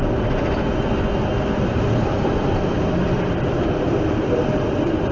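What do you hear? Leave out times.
Cab-end running noise inside a TTC streetcar travelling along street track: a steady rumble of steel wheels on the rails with a hum from the motors.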